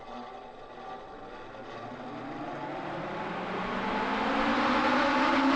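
Portable drum fan spinning up after being switched on: its motor hum rises steadily in pitch while the rush of air grows louder, loudest near the end.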